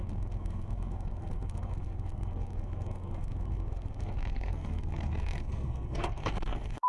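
Steady low road and engine rumble inside a moving car, picked up by a dashcam. Near the end it cuts off and a steady one-second beep tone takes its place, a censor bleep.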